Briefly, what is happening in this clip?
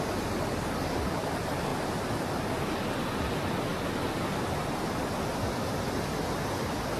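Mountain river rushing over boulders and rapids: a steady, unbroken wash of water noise.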